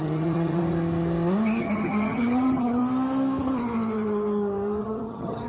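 Small hatchback race car's engine held at steady high revs on the start line, then the car launching about a second in with a burst of tyre squeal. The engine note rises and then drops as the car pulls away.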